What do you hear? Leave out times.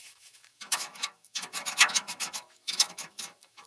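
Socket ratchet wrench clicking as a bolt on the shredder hopper's handle bar is tightened, the clicks coming in runs of quick strokes with short pauses between them.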